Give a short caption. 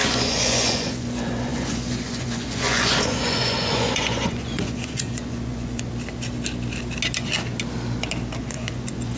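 Light scattered clicks and scrapes of small metal parts and a gloved hand rummaging around a small engine.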